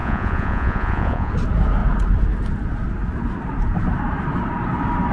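Steady rush of highway traffic on the other side of the concrete barrier, with a heavy low rumble from wind on the microphone.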